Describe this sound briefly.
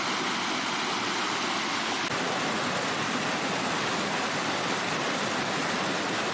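Waterfalls and cascading streams: a steady rush of falling water.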